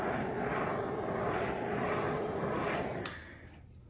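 Handheld torch flame hissing steadily as it is swept over freshly poured epoxy resin to pop the surface bubbles. It cuts off with a click about three seconds in.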